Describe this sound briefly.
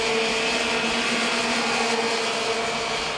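Racing kart engines running at high revs on the track, a continuous buzz whose pitch rises and falls as the karts accelerate and slow through the corners.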